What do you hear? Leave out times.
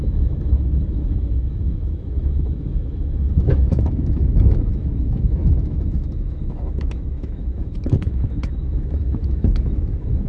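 Maruti Suzuki WagonR being driven slowly, heard from inside the cabin: a steady low rumble of engine and tyres on a rough dirt lane.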